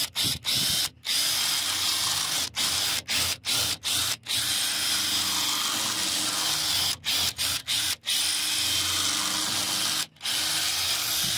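Ryobi cordless drill boring through a truck's running board, run in bursts with many brief stops and a few longer runs. The bit is being worked up, down, left and right to widen the hole for two wires, because the right-size bit isn't at hand.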